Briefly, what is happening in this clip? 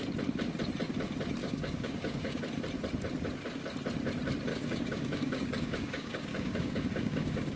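Kubota RT155 power tiller's single-cylinder diesel engine chugging steadily under load as it hauls a loaded rice trailer through mud.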